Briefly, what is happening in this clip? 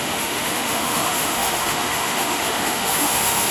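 Sawmill band saw running and cutting lengthwise through a large trembesi (rain tree) log, a loud, steady, even noise.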